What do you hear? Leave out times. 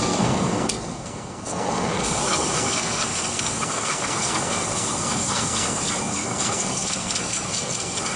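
Handheld pneumatic grinder running against a metal workpiece: a steady grinding noise with a faint high whine.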